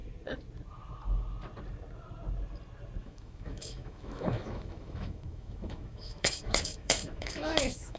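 Plastic stacking-toy rings, including a bead-filled rattle ring, clacking and rattling in a quick run of sharp clicks in the last second and a half. A voice sounds briefly midway.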